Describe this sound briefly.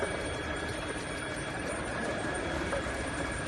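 Engine oil bottle capping line running: the slat-chain conveyor and the capping machine's motor give a steady mechanical hum with a constant high whine.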